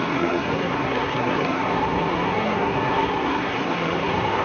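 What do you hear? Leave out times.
Tractor-mounted 14-horsepower leaf blower running at a constant speed: a loud, steady engine drone that holds the same pitch throughout.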